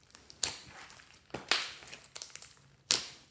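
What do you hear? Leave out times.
Glossy slime mixed with makeup and clay being squeezed and kneaded by hand, giving irregular clusters of sticky pops and crackles with short pauses between handfuls.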